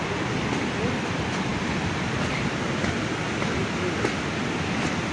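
Steady, even rushing of a distant waterfall.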